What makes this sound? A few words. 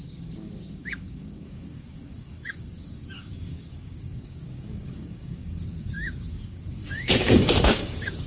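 eagle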